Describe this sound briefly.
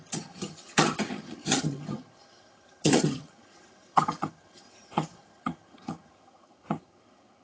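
Plastic tripod head being handled and worked by hand: clicking, knocking and rubbing of its parts.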